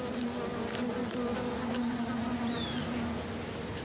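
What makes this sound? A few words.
bees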